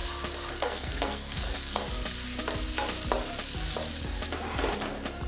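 Onions and carrots frying in oil in a pan, sizzling faintly, with scattered light clicks of stirring.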